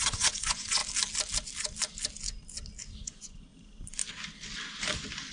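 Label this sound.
lizard eating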